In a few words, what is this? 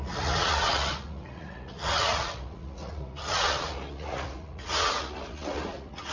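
concrete tool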